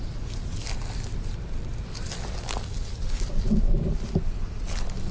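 Steady low outdoor rumble with light rustling in dry grass, and soft footsteps on the grass verge that become distinct about three and a half seconds in.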